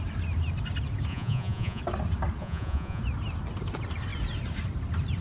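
A small flock of chickens peeping and clucking softly in short, high, falling chirps, with a few light clicks in between.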